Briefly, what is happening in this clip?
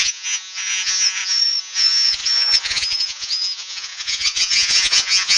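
Edible-nest swiftlets twittering: dense, overlapping runs of fast high chirps and dry clicking trills. It is a 'suara inap' roosting-call recording, the kind played to draw swiftlets into a nesting house.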